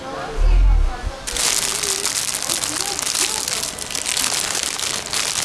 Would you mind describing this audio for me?
Some rustling of plastic packing in a shop.